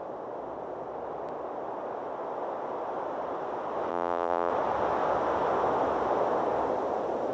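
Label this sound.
stream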